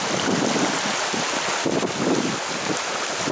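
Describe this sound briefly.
Shallow creek water flowing over stones, a steady rushing hiss.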